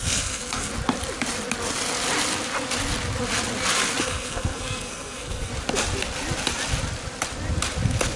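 Flies buzzing around a freshly butchered deer carcass, a faint steady hum, with scattered sharp clicks and snaps from knife work on the ribs.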